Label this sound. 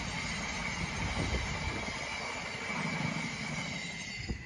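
freight train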